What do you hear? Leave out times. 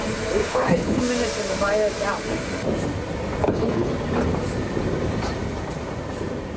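Steady hiss of steam and running noise in the cab of a Cape Government Railways 6th Class steam locomotive, with faint voices in the background.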